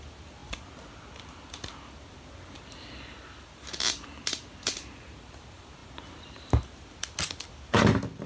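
Hands handling plastic action figures: scattered small clicks and rustles, then a louder knock with a short tail near the end as a plastic toy battle axe is set down on the table.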